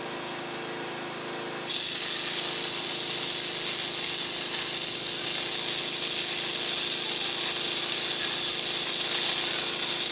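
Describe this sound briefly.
Oxy-fuel cutting torch hissing steadily as it cuts through steel plate, over a steady low hum with a faint regular pulse.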